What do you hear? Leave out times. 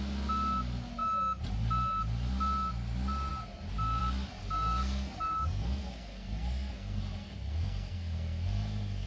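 The diesel engine of a heavy earthmoving machine revving up and down under load as it works to free a stuck machine.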